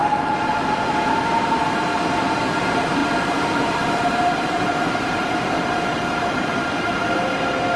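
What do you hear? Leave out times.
ICE high-speed train moving out along the platform, its rolling noise mixed with a steady whine of several held tones.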